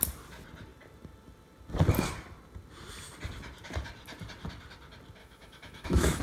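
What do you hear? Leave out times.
An English Bulldog and a Jack Russell Terrier mix play-fighting.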